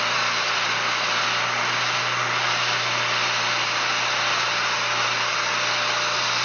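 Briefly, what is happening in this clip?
A 3M 6-inch random orbital air sander running steadily as it is worked across a solid surface countertop, a constant low hum under a broad hiss.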